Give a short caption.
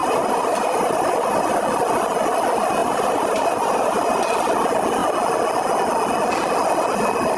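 A large pot of whole eggplants at a rolling boil, making a steady, loud rushing noise that does not let up.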